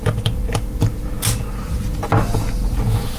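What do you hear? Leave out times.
Flush side cutters snipping the excess component leads off the underside of a soldered circuit board.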